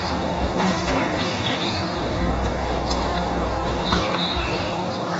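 Birds chirping quietly, a scatter of short high calls over a low steady hum.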